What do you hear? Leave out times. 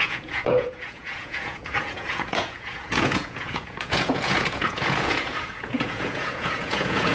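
A black spatula stirring thick nacho cheese sauce mixed with hot sauce in a paper bowl: irregular scraping and stirring, with a few sharp knocks against the bowl.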